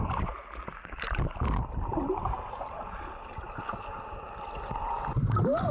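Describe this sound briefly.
Water heard from underwater as a Labrador retriever dives in a swimming pool: muffled splashing, gurgling and bubbling, with sudden louder surges.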